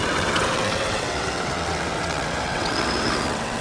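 Model airplane engine droning faintly and steadily as the radio-controlled plane flies at a distance, just after a close pass.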